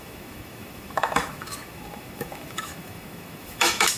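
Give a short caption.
3D-printed ABS fairing parts and their joining pin being handled and pressed together: scattered hard plastic clicks and taps.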